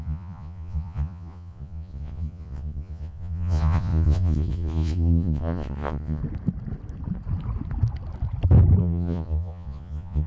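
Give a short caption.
Muffled underwater sound picked up by a submerged camera.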